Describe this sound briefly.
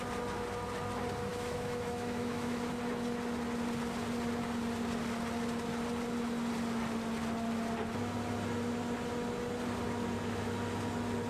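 Claas Jaguar 970 self-propelled forage harvester chopping standing maize at full throttle right alongside, a loud steady machine sound with a constant whine, mixed with the tractor's engine hauling the silage trailer.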